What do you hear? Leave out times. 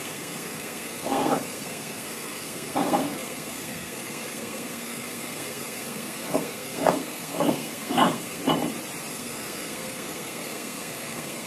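Steady hiss under a series of short knocks, singly and in quick clusters of two to five, some with a brief metallic ring: a welded steel hydraulic-cylinder piston being handled and knocked against a lathe bed.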